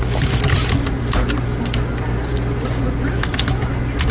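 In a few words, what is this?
keyboard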